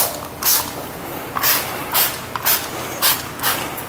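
Trigger spray bottle of Gyeon Wet Coat misting a car's wet paint: a series of about seven short, faint hissing sprays, roughly one every half second.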